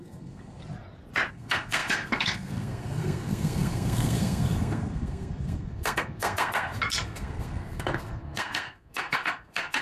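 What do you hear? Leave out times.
Claw hammer tapping wooden chair rails and legs together, driving tenons home into their mortises, in several quick runs of blows.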